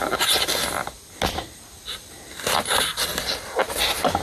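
Handling noise as the camera is picked up and repositioned: scraping and rustling, a sharp click about a second in, then a few lighter taps and clicks.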